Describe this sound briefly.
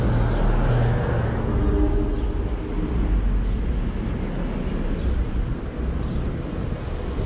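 A car driving, with steady low engine and road noise and a hiss that swells a few times over it.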